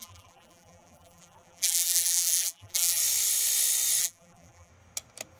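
A cordless power driver run in two bursts, about a second each with a short gap between, backing out bolts on a pump, with a few small clicks near the end.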